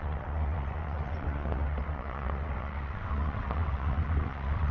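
Wind buffeting the handheld camera's microphone: a steady low rumble, with a few faint ticks.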